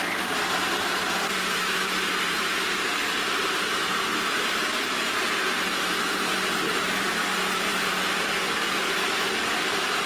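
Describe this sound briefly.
ECOVACS Deebot DN79S robot vacuum cleaner switched on with a click of its top button.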